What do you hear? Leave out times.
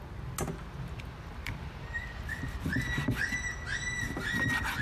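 A knife slicing raw beef on a wooden chopping board, with scattered knocks of the blade on the wood.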